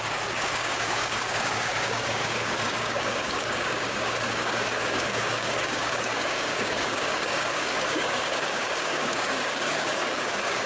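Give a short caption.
Creek water running over rocks: a steady, loud rush of stream noise.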